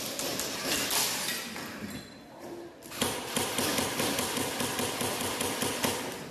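Airsoft rifles firing rapid full-auto bursts, a dense run of sharp clicks. The firing eases off about two seconds in and picks up again a second later.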